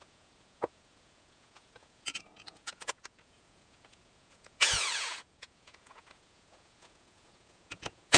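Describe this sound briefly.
Small metal parts and tools clinking and knocking during hand work on an engine.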